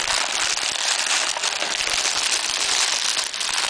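Clear cellophane gift wrap crinkling and crackling in a dense, continuous rustle as a small dog noses and pulls at the wrapped present.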